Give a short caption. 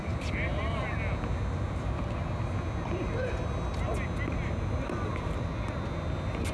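Tennis balls struck by racquets and bouncing on a hard court during play, heard as scattered sharp pops.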